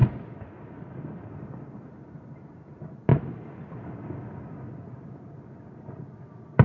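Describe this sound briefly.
Aerial firework shells bursting one after another.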